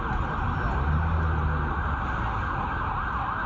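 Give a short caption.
Several emergency vehicle sirens wailing at once, their rising and falling tones overlapping, over a low rumble of traffic.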